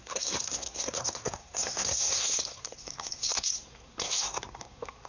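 Cardboard advent calendar rustling and crinkling in irregular bursts, with small clicks and scrapes, as a small toy car is worked out of its compartment.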